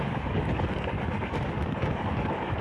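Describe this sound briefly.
Passenger train carriage running along the track at speed, heard through an open window: a steady rumble and rattle from the running gear, with many short knocks from the wheels over the rails.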